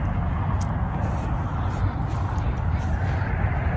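Steady wind rumble on the microphone with a faint hiss above it, and a few faint clicks.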